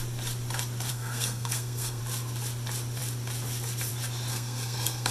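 Shaving brush swishing lather over the face in repeated strokes, a faint scratching of bristles on skin. There is a soft bump just after the start and a steady low hum underneath.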